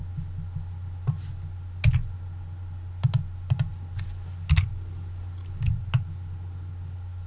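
Computer mouse buttons and keyboard keys clicking, about nine irregularly spaced clicks, over a steady low electrical hum.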